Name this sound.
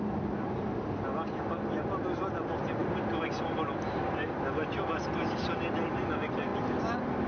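car engine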